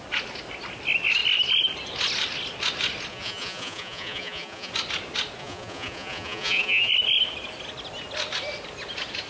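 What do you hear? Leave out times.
Outdoor ambience of scattered dry clicks and rustles.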